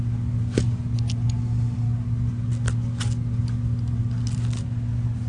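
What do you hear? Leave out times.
Plastic LEGO bricks being handled and pressed together.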